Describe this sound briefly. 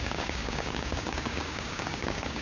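Steady rain falling on surfaces: a dense hiss full of sharp, close drop hits.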